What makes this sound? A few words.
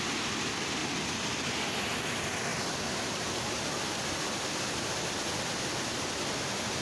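waterfall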